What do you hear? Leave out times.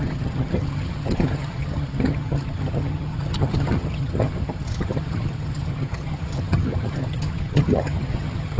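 Water lapping and slapping against the hull of a bass boat.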